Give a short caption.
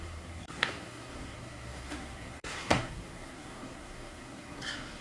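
Kitchen handling sounds of an oven and its metal baking tray.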